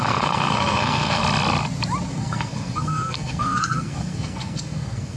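Baby long-tailed macaque crying: a harsh scream of about a second and a half, then a few short rising-and-falling whimpers.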